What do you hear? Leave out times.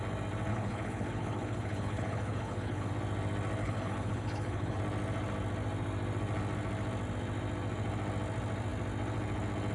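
Split air conditioner's outdoor compressor running with a steady hum.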